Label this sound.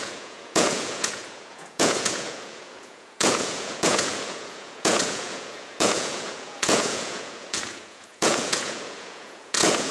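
fireworks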